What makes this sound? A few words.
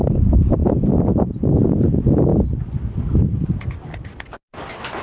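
rain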